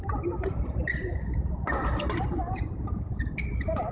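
Badminton rackets striking a shuttlecock during a doubles rally: a run of sharp hits, the loudest about two seconds in, with short squeaks from shoes on the court.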